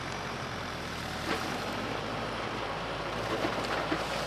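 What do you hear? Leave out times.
Tractor engine running steadily as it carries and drags an uprooted tree stump in a root grapple, with several sharp knocks and clanks from the grapple and the stump.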